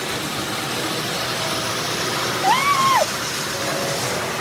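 Model train running on its layout, a steady rolling hum. About three seconds in there is one short, high sound that rises and then falls.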